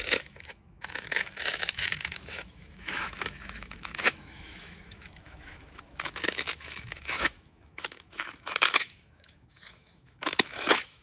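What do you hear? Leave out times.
Knife slicing and scraping through a foam block in irregular strokes, some short and some drawn out, while the shape is trimmed.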